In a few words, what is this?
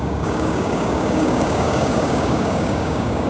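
ambient noise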